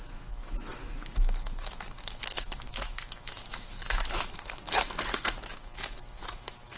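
Wrapper of a 2021 Panini Select baseball card pack crinkling and tearing as it is ripped open by hand. The crackling comes in dense runs, loudest about five seconds in.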